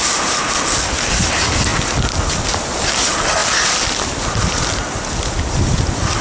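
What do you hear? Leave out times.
Soft, irregular crunching and shuffling of a child moving through deep snow: crawling, getting up and trudging in snow boots.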